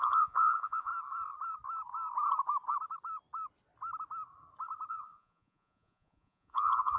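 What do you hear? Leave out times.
Zebra dove (perkutut) cooing.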